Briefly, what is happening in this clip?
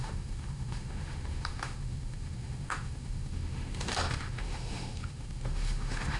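Handling noises of a plastic toy quadcopter and its foam packaging: light clicks, knocks and rustles as the drone is set down in the tray.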